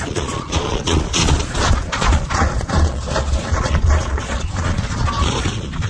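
Hoofbeats of a horse circling on a lunge line over dirt ground, an irregular run of dull thuds, with low rumble from wind on the microphone.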